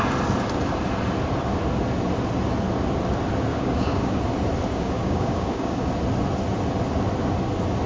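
Steady low rumble of a car engine idling, with no other distinct events.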